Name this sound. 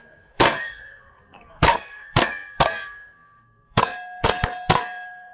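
pistol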